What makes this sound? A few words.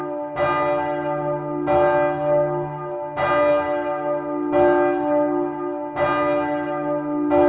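church bell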